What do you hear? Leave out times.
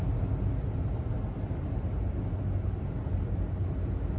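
Steady low drone of a semi truck cruising on the highway, engine and tyre noise heard from inside the cab.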